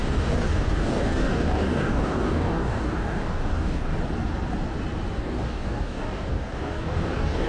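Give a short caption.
City street ambience: a steady wash of traffic noise with a heavy low rumble.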